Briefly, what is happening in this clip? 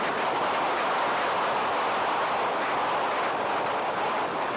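Ultralight trike engine and propeller passing low and fast.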